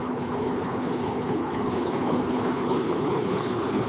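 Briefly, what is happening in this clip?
Heavy diesel trucks, among them a DAF CF85 410 tractor unit, driving past at low speed with engines running and tyres on the road.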